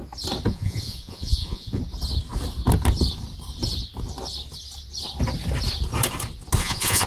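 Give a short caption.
Handling noise of a plastic boot trim panel and wiring: irregular knocks and rustles as the hands work the panel and feed a 12 V socket's wires through a hole in it.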